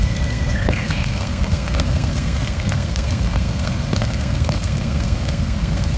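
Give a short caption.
Rain falling on dead leaves and foliage: a steady hiss broken by scattered sharp drip ticks.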